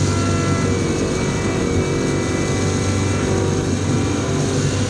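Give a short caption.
ASV tracked skid steer heard from inside its cab: the engine runs steadily as the machine drives and lifts its bucket.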